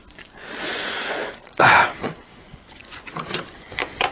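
A long breath, then a short sharp gasp, followed by a few light clicks and knocks as a glass is handled.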